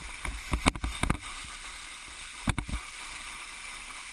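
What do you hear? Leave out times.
Wakeboard skimming across lake water while towed: a steady rush and hiss of water, broken throughout by irregular low thumps from wind buffeting the microphone and the board slapping the chop.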